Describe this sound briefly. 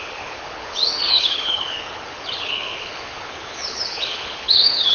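Several birds calling and singing over a steady outdoor hiss.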